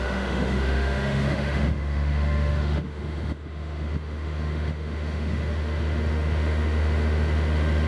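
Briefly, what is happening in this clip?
Caterpillar 3126 inline-six diesel engine running steadily to drive the hydraulics of an Altec digger derrick, with a whine that rises and falls in pitch as the boom is swung and raised. The sound drops out briefly a few times.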